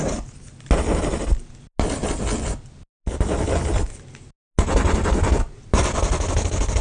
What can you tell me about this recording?
Sound effects > Objects / House appliances
Pencil scribble aggressively short
Pencil scribbles/draws/writes/strokes aggressively for a short amount of time.
draw, write